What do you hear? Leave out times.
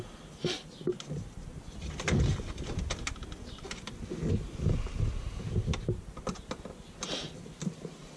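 Phillips screwdriver driving the screws at a car's shifter base, with irregular small clicks and knocks of metal and plastic and low thumps and rubbing of hands working in the centre console.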